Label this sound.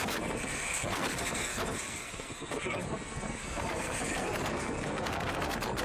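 wind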